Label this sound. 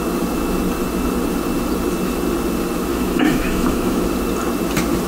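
glass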